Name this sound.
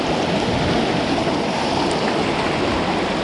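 ocean waves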